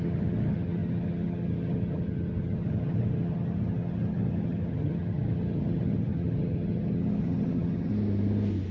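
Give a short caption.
Big New Holland farm tractor diesel engines running steadily, one towing a slurry tanker.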